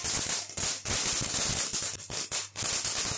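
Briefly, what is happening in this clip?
Ground firework fountains spraying sparks, with dense rapid crackling pops.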